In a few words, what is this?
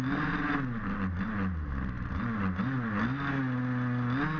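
RC car engine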